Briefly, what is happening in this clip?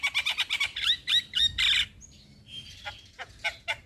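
Javan myna singing: bursts of fast chattering notes mixed with short whistles, broken by brief pauses between phrases.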